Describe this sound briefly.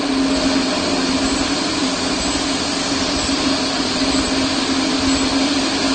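Small light aircraft's engine and propeller droning steadily in cruise flight: a constant hum with one steady tone over a rushing hiss.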